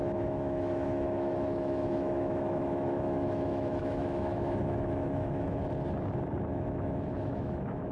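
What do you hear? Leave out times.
Outboard motor running at a steady speed and pitch with the boat under way, a constant drone over rushing noise.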